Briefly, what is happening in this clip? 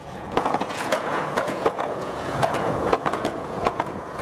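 Skateboard rolling over concrete, with many sharp, irregular clacks and knocks of the board and wheels striking the ground.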